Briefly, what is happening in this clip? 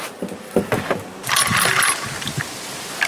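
Clam shells clinking and knocking against one another and the clay pot as a hand washes them. The sound is a run of separate clicks.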